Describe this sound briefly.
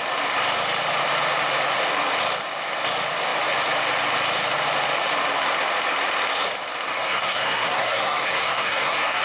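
A T-34/85 tank's 38-litre V-2 V12 diesel engine, run out of the tank on a stand, starting: a quiet moment.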